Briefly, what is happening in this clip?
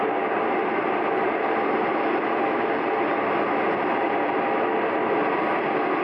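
Steady running noise of the Iyonada Monogatari diesel railcar, heard from inside the cabin as it travels along the line.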